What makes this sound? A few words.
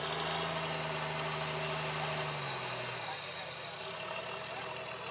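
off-road vehicle engine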